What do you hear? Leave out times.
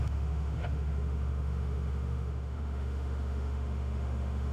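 12-inch Timpano TPT-2500 subwoofer playing a loud, steady low bass test tone while being pushed at about 1200 watts, near its 1250-watt RMS rating, in an RMS torture test.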